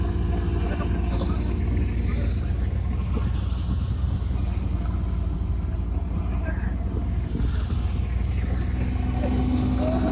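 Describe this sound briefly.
Tractor-driven wheat thresher running steadily at constant speed, a loud low engine drone with the machine's rumble underneath.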